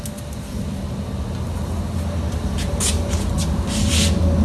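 Milling machine running with a steady low hum that grows gradually louder, with a few short hissing sounds about three and four seconds in.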